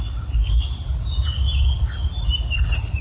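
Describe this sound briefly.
Insects buzzing steadily at one high pitch in the forest, with scattered short bird-like chirps. A few sharp clicks or knocks break in.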